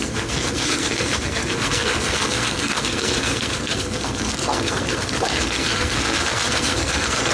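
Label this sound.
shaving brush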